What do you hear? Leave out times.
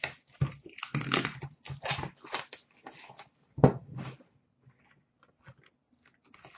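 Hockey card packaging and cards being handled: intermittent crinkling, scraping and clicking as a card box is opened and the cards are pulled out, in several short clusters with quiet gaps between.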